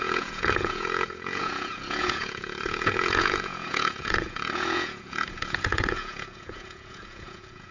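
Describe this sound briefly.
Off-road motorcycle engine running at low revs and rising and falling with the throttle while the bike climbs a rocky trail, with frequent sharp knocks and clatter from rocks and the bike's suspension.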